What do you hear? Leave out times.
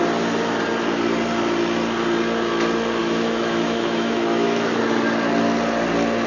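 Hoover Junior U1104 upright vacuum cleaner running steadily as it is pushed over carpet, its motor giving an even hum with several steady tones.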